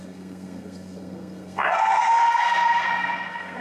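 A kendo fencer's kiai: one long, high-pitched shout that starts sharply a little under two seconds in, swoops up at the start, then holds for about a second and a half before fading.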